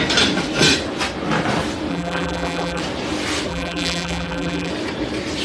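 A few faint clicks and knocks of kitchen things being handled, the loudest about half a second in, then quiet room tone with a faint steady hum.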